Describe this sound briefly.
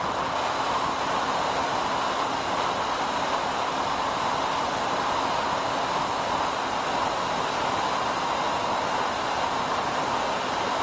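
Steady rushing hiss with a faint steady hum underneath: the in-flight audio of a SkyHunter FPV plane, wind over the airframe and its electric motor held at a constant cruise throttle.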